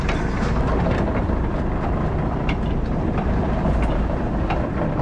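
Fishing boat's engine running steadily, with scattered sharp clanks as the heavy net is hauled aboard on a pulley.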